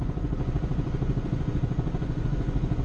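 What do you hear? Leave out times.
Helicopter in flight heard from inside the cabin: a loud, steady drone of rotor and engine.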